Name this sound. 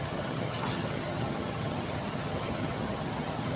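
box drop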